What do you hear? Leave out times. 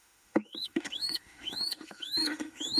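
Little owls calling inside a nest box.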